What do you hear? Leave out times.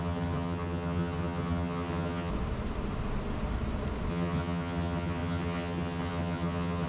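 Steady low hum of shop ventilation or a fan running.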